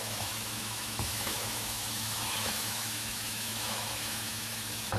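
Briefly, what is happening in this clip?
Chicken pieces and sliced green chillies sizzling in a hot wok, stirred with a spatula that scrapes and clicks against the pan.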